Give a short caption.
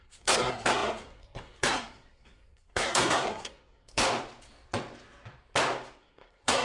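Pistol gunfire.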